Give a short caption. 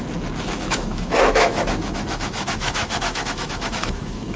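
Paintbrush rubbing and scrubbing paint onto a canvas.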